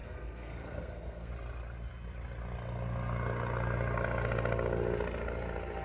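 Helicopter flying overhead: steady rotor and engine drone that swells louder about halfway through, then eases a little near the end.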